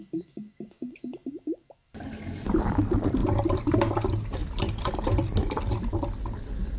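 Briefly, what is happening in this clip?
A rhythmic run of short, low plopping pulses.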